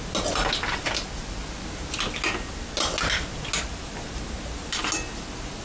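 Cooked mussel shells clicking against one another and against a ceramic bowl as they are served with a wooden spatula: a scatter of irregular light clicks, loudest about three seconds in.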